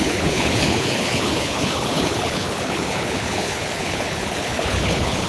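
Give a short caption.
Sea waves breaking and washing over a rocky, cobbled shore: a continuous rush of surf that rises and falls with each wave.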